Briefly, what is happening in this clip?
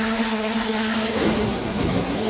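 Hexacopter drone's motors and propellers running steadily: a loud hum with overtones that waver slightly in pitch.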